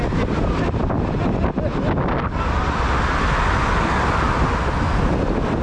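Steady wind rush on the microphone with road noise from a moving car, swelling louder for a couple of seconds about halfway through.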